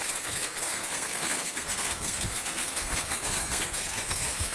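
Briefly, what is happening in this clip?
Hailstorm: hail and heavy rain pelting down, a loud steady hiss thick with fine pattering impacts.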